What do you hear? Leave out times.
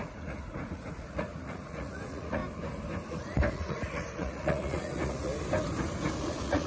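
Saddle-tank steam locomotive No. 19 moving slowly on its own, hissing steam from its cylinder drain cocks.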